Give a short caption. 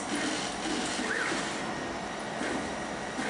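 Reflow oven running with its wire-mesh conveyor belt moving.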